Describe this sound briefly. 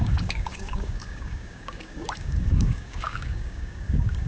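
Wooden canoe paddle strokes in lake water.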